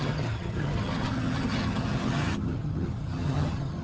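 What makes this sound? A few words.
ATV engine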